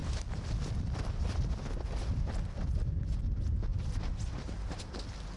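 Wind buffeting the microphone in a steady low rumble, over hurried footsteps crunching through snow and dry brush.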